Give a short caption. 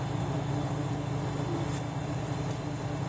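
KiHa 120 diesel railcar pulling in and braking.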